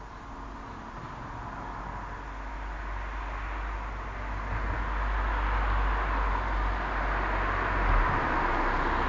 knaphoscheid, church, bells
At the Saint-Michel church in Knaphoscheid. The ambience of the small town followed by the one o clock bells and a car passing by.
Knaphoscheid, Kirche, Glocken
Bei der St. Michel-Kirche in Knaphoscheid. Die Umgebung der kleinen Stadt gefolgt von der 1-Uhr-Glocke und einem vorbeifahrenden Auto.
Knaphoscheid, église, cloches
À l’église Saint-Michel de Knaphoscheid. L’atmosphère de la petite ville suivie du carillon de 13h00 et d’une voiture qui passe.
Project - Klangraum Our - topographic field recordings, sound objects and social ambiences
Eschweiler, Luxembourg